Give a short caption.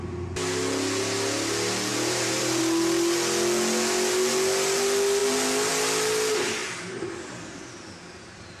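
509-cubic-inch twin-turbo big-block Chevy V8 on an engine dyno, running steadily at low speed.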